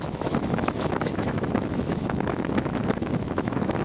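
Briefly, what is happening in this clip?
Wind rushing over the microphone held out of a moving passenger coach's open door, over the steady rumble of the train's wheels running on the track.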